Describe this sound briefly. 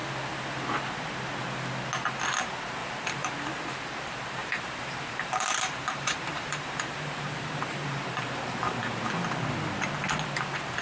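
Small metallic clicks and taps as an aluminium intake manifold and its bolts are handled and fitted onto a pit bike engine's cylinder head.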